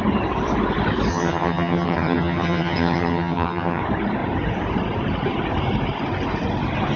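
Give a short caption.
Diesel city buses running and passing along the street, their engines humming, with several hisses of air brakes.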